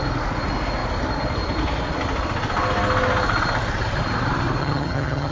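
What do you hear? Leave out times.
Royal Enfield Himalayan 411 motorcycle's single-cylinder engine running steadily under way, with a few short horn toots from traffic.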